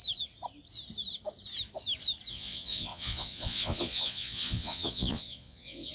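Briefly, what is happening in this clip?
Chicks peeping rapidly and continually.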